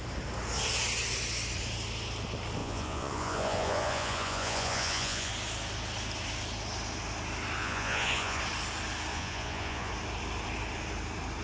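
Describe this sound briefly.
Asphalt paver's diesel engine running with a steady low hum as it lays fresh asphalt.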